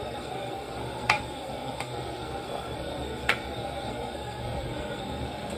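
Metal ladle clinking twice against a metal pan of simmering coconut-milk chicken soup as it is stirred, about a second and a half and three seconds in, over a steady low rushing noise.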